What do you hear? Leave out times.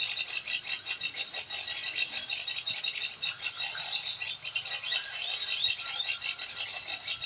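Dense, continuous high-pitched chirping of small songbirds, many quick calls overlapping and repeating throughout.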